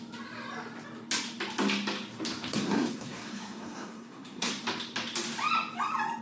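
Table tennis ball clicking off the paddles and the table during a rally, sharp taps at an uneven pace.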